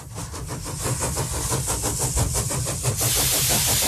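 Steam engine running with a fast even beat, about six or seven strokes a second, fading in and growing louder over a low rumble, then giving way to a steady hiss of steam about three seconds in.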